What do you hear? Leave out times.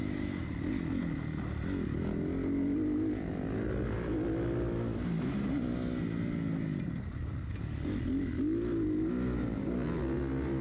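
Honda CRF250 dirt bike's single-cylinder four-stroke engine revving up and falling back over and over as it is ridden hard around a dirt motocross track, the pitch rising on the straights and dropping into the turns.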